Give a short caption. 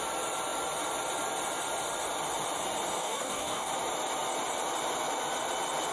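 ATEN ST862D hot air station's handpiece fan blowing a steady rush of air with a faint motor whine, running on in its cooldown cycle with the heater switched off while the nozzle cools.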